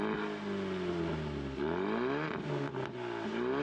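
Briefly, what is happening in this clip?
2019 Ford Mustang EcoBoost's turbocharged 2.3-litre four-cylinder revved in quick blips while parked, heard at its active-valve exhaust tips set to sport mode.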